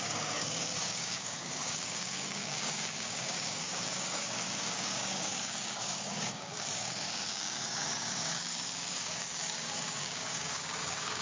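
Demolition derby cars' engines running loudly together, a dense, steady wash of engine and exhaust noise.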